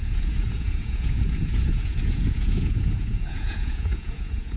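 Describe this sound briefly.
Mountain bike descending a dirt singletrack: heavy low wind rumble on the handlebar-mounted microphone, with tyre noise and scattered rattles and clicks from the bike over rough ground.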